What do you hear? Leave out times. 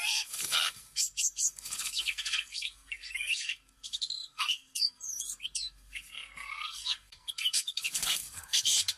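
Red-billed blue magpie calling in a wire cage: a busy, continuous run of chirps, whistled glides and harsh squawks, mixed with sharp clicks.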